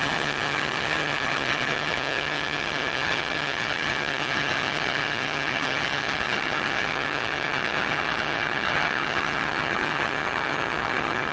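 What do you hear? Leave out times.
Freight train of hopper wagons rolling past on the main line, a steady rush of wheels on rail with a faint high hum.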